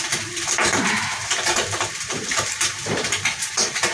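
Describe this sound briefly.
Oil frying in a kadhai, a steady sizzle with many small crackles and pops, and a few sharper clicks.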